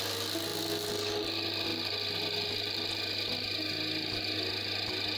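Electric coil-winding machine starting up and running steadily with a high whine, turning a ceiling fan stator on its spindle.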